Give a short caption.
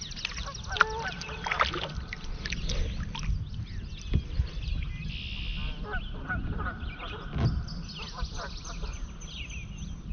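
Wild birds calling and trilling.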